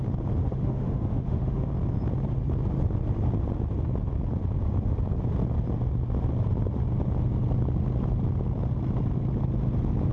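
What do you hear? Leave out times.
Harley-Davidson Dyna Fat Bob's V-twin engine running steadily at highway cruising speed, with wind rushing over the microphone.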